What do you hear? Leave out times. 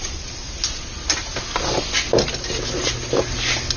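Scattered light clicks and rattles of wire leads and a clip lead being handled on a workbench.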